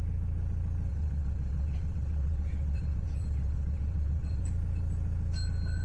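Narrowboat's diesel engine idling: a steady low hum with an even, rapid pulse.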